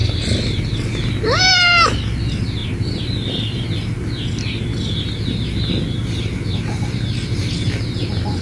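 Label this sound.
cat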